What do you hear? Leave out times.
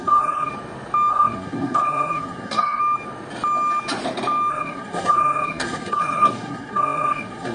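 Shantui SD22E crawler bulldozer backing down steel trailer ramps.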